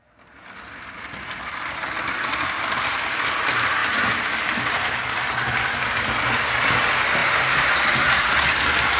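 O27 toy train moving off and running on three-rail track: electric motor hum and the rattle of wheels on the rails, swelling over the first two or three seconds as it gathers speed, then steady. A short click just at the start.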